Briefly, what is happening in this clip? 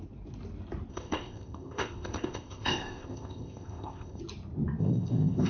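Close-up eating sounds: chewing and biting.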